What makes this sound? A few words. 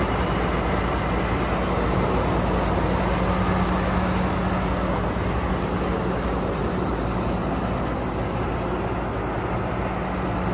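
diesel engine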